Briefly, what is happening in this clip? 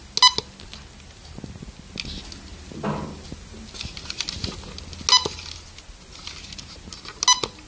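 LEGO Mindstorms EV3 brick's built-in speaker giving a short beep at each button press while its LeJOS menu is navigated.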